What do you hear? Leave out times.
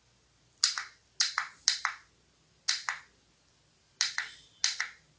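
Push button on a Christmas-light controller box clicking as it is pressed over and over to cycle through the lighting modes: a string of short, sharp clicks, many of them doubled.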